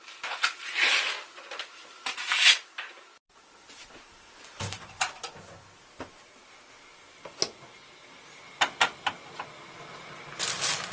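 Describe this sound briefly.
Kitchen countertop handling sounds: objects set down and moved.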